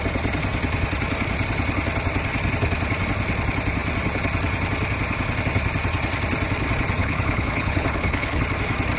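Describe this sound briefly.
Small boat's engine running steadily at an even pitch and level.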